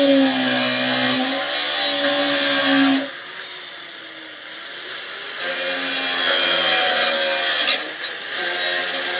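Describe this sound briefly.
Angle grinder with a cut-off disc cutting through a metal bar. The motor's pitch wavers and dips as the disc bites.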